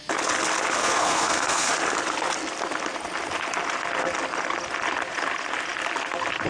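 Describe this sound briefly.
Mountain bike rolling fast over a rough dirt and gravel trail: a steady rushing noise of tyres on the ground, peppered with many small clicks and rattles of stones and the bike.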